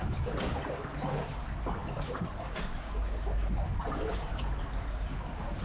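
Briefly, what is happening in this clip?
Irregular splashing footsteps wading through a shallow, flowing brook, over the steady rush of running water.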